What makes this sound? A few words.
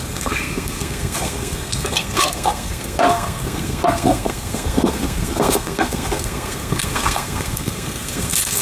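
water pouring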